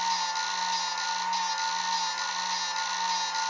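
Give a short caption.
A homemade high-voltage 'ultrasonic' inverter running under a lamp load: a high electrical whine with overtones over the rush of its high-speed cooling fan.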